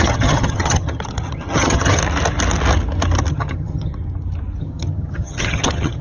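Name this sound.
plastic bag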